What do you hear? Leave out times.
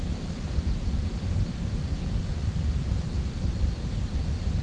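Steady rushing of a waterfall about 20 metres high plunging into its pool, with a low rumble underneath.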